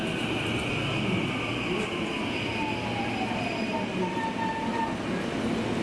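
Electric train pulling into a station and slowing. Its motor whine falls steadily in pitch over about four seconds, followed by a short squeal, over the steady hiss of a heavy downpour.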